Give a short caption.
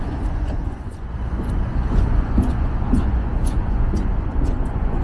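City street ambience heard from a moving bicycle: a steady wash of traffic noise with a heavy low rumble, scattered light clicks and a few faint short calls.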